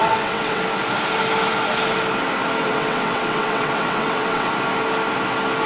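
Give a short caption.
CNC milling machine's end mill side-milling the edge of a metal plate: a steady mix of spindle whine and cutting noise.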